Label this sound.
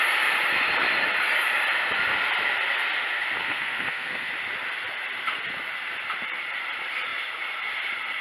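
freight train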